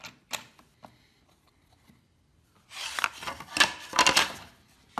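A few faint clicks, then wood rubbing and knocking for about a second and a half as a plywood piece is handled on a plywood table-saw crosscut sled, with one more short knock near the end.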